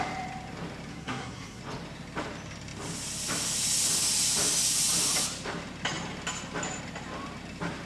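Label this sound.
steam locomotive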